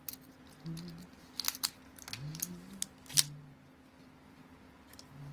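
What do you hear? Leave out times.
Crinkling and sharp clicks of a foil-and-plastic blister card of button-cell watch batteries being handled and pressed open to free a cell.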